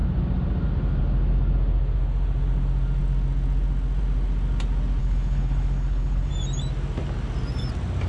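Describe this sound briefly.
Refrigerated trailer's reefer unit running steadily, a loud low hum.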